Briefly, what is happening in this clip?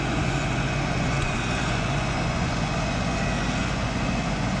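LS MT342 hydrostatic compact tractor's diesel engine running steadily as its front-loader grapple works the creek bank, with a faint high whine over it.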